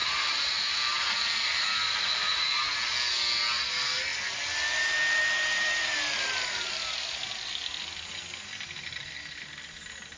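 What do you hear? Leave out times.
Angle grinder grinding into a curved iron bar held in a vise, the motor's whine pulled down under load.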